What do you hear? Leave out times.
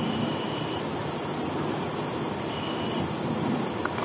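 Steady chorus of field insects such as crickets trilling.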